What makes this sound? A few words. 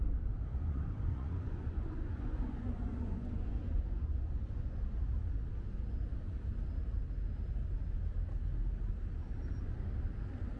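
traffic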